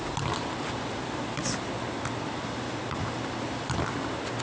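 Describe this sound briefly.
Soccer ball being kicked up and controlled on hard asphalt.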